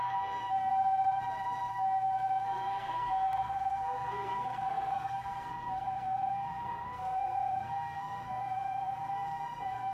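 Japanese ambulance siren sounding its two-tone hi-lo "pee-poh" call, the two pitches alternating steadily as the ambulance drives away, growing a little fainter, with a low vehicle rumble beneath.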